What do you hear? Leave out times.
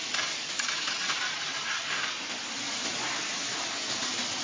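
Abrasive belt on a CNC polishing machine's contact wheel grinding the inside of a stainless steel dished tank head: a steady hissing grind over a low machine hum, pulsing rapidly in stretches.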